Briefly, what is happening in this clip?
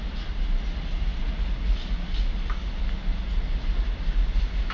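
Container freight wagons rolling past on the rails, a steady low rumble with a few faint clicks from the wheels.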